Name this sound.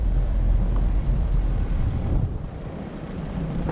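river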